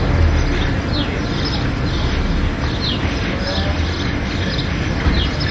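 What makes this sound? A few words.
bird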